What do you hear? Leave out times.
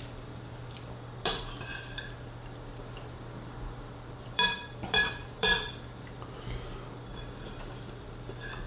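A metal spoon clinking against a ceramic bowl as food is scooped up.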